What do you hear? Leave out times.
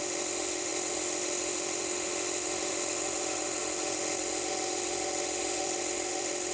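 Small portable electric air compressor running steadily, with the hiss of a spray gun spraying PU polish.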